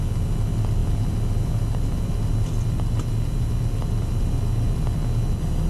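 Steady low drone inside the cockpit of a Cessna Citation CJ4 in flight, from its turbofan engines and the airflow, with a few faint clicks.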